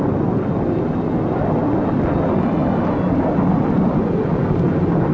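Steady roar of a B-52 bomber's jet engines in flight, even and unbroken.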